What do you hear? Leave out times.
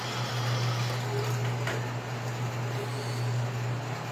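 Tap water running steadily into a metal strainer of dried petals over a steel sink, with a few faint clinks of the spoon against the strainer.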